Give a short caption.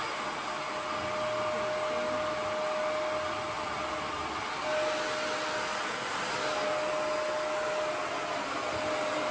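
Shark Navigator Anti-Allergen Plus upright vacuum cleaner running as it is pushed over carpet: a steady rush of air with a constant motor whine.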